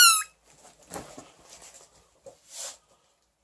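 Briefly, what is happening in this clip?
Rubber squeaker inside a tennis-ball-felt toy football squeezed repeatedly by hand.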